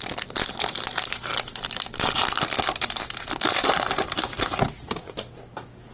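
Foil wrapper of a Panini Prestige basketball card pack being torn open and crinkled by hand: a dense crackling of foil that thins out about five seconds in.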